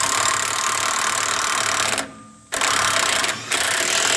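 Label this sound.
impact wrench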